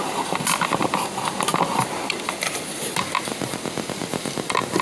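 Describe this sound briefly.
Irregular small clicks, taps and rubbing from a 35mm SLR camera body being handled and held up against the filming device's lens at the viewfinder eyepiece.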